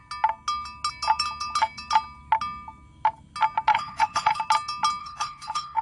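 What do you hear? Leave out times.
A bell worn by a grazing water buffalo clanking in rapid, irregular runs of strikes with short pauses between them.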